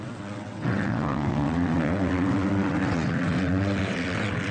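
Several MX2 motocross bikes racing on the track, their engines running together in a steady drone that grows suddenly louder about half a second in.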